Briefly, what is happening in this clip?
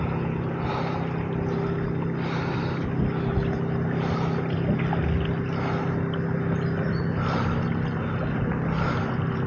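A boat motor runs steadily with an even low hum.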